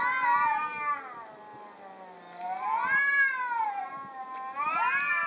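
Two tomcats yowling at each other in a territorial standoff: long drawn-out wails that rise and fall in pitch, overlapping at first, easing off briefly about one and a half seconds in, then swelling again twice.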